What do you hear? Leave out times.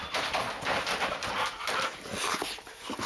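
Golden retrievers playing excitedly right at the microphone: close, noisy breathing and scuffling.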